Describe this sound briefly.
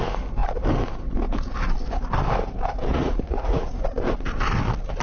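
Close-miked bites and chewing of soft, crumbly blue-tinted ice: a steady run of crunchy, squeaky bites one after another.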